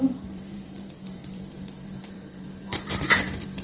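Large kitchen knife cutting down through an iced cake and scraping on the cardboard base beneath, with a few short scratches about three seconds in.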